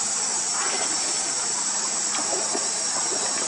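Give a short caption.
Steady high-pitched drone of insects.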